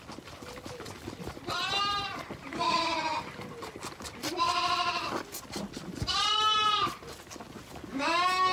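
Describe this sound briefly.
Zwartbles lambs bleating at bottle-feeding time.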